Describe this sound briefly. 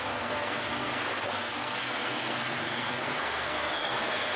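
Steel wheels of a commuter train rolling steadily on the rails as the coaches pass directly underneath, with a clickety-clack of wheels over rail joints.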